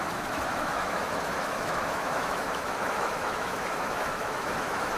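Small forest waterfall rushing steadily into its pool, a continuous even roar of falling water.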